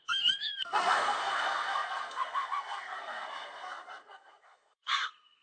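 A cat's drawn-out yowl is cut off just under a second in by a sudden burst of a group laughing, which fades away over about three seconds. Near the end come two short cries.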